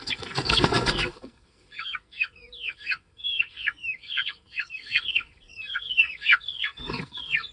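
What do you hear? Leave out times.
A flock of chickens peeping and chattering nonstop: many short, high calls that slide downward, overlapping one another, as the birds crowd the coop ramp and doorway to go in for the night.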